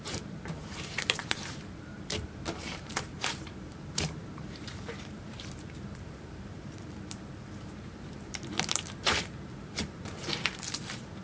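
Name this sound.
slime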